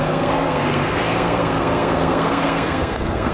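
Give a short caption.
Dirt-track Sportsman race car's engine running hard on the track, picked up by a camera mounted on the car.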